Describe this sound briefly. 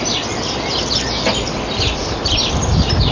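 Small birds chirping over and over, many quick high chirps that fall in pitch.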